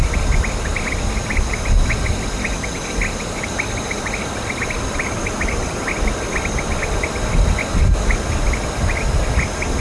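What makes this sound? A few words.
jet engine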